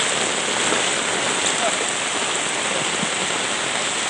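Heavy tropical rain pouring down onto a flooded street: a steady, even hiss of rain.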